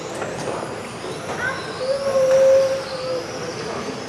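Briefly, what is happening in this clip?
Electric 1:10 RC touring cars racing around an indoor track, their motors giving high whines that rise and fall over and over as the cars accelerate out of corners and brake into them, with several cars overlapping. Voices murmur underneath.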